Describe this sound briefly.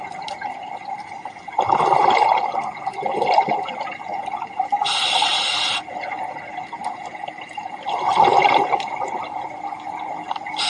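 Scuba diver breathing through a regulator underwater.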